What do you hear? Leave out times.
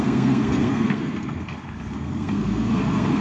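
A JCB 3DX Super backhoe loader's diesel engine runs loudly under load as the machine pushes dirt with its front bucket. The engine note rises in pitch a few times as it revs up to work.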